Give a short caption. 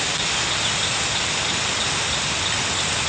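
Steady rain falling as an even hiss.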